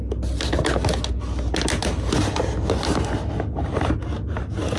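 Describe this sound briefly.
Homemade paper packages being handled and torn open by hand: irregular crinkling, rustling and sharp paper snaps, with quieter pauses in between.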